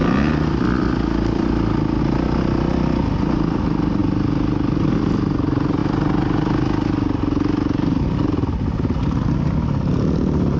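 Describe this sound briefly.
Dirt bike engine running as the bike is ridden off-road, the revs rising and falling with the throttle.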